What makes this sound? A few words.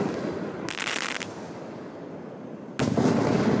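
fireworks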